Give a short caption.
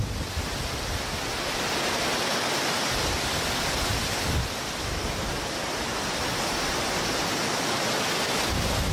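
Strong wind blowing steadily over the open river.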